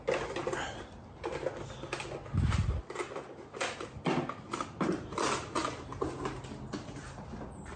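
Hard plastic action figures clicking and clattering against each other and a plastic storage tub as they are handled, in irregular sharp clicks, with a dull low thump about two and a half seconds in.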